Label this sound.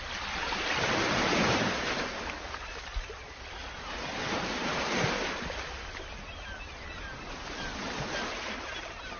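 ocean waves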